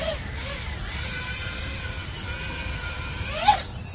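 FPV quadcopter's brushless motors whining faintly and steadily while it sits armed on the ground, then spooling up quickly near the end into a loud rising whine as it takes off and punches upward.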